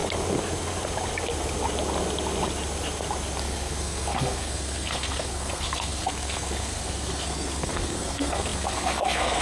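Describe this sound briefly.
A puppy paddling through water, with scattered small splashes and sloshes.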